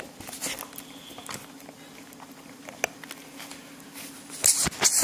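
Handling noise from a foam model plane: scattered clicks and rustles over a steady low hum, then a cluster of louder scrapes and clicks near the end as the flight battery's connector is plugged in to power the plane.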